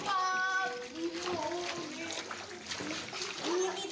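Children's voices over water splashing and sloshing in a shallow paddling pool.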